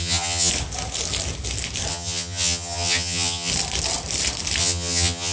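Water from a garden hose spraying onto leafy shrubs: a steady, irregular crackle of droplets striking leaves.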